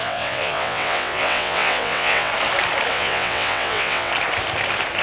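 Theatre audience clapping steadily, applause in response to a comedian's joke.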